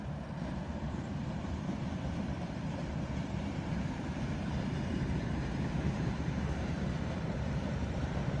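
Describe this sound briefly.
Diesel shunting locomotive pulling a rake of ballast hopper wagons slowly past.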